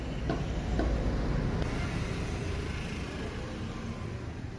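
Street traffic: a motor vehicle's steady low rumble, with a couple of faint knocks in the first second.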